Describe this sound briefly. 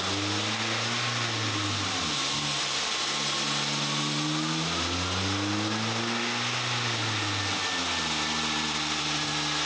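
Ford Focus engine running hard on a chassis dyno, its note rising and dropping back several times as it goes up through the gears.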